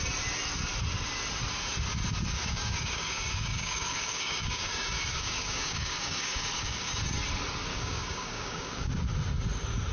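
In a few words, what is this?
electric motor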